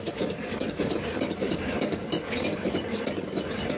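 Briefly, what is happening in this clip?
Stir-frying noodles in a steel wok: a metal spatula scrapes and clanks against the pan over a steady frying and burner noise.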